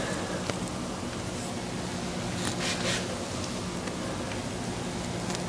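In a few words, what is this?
room tone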